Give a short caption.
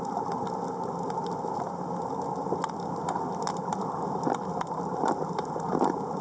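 Underwater sound on a coral reef, heard through a camera housing.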